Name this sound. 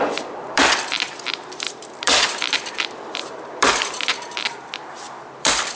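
axe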